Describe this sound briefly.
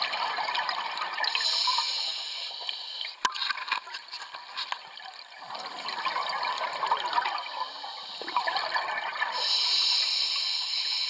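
Scuba diver breathing through a regulator underwater.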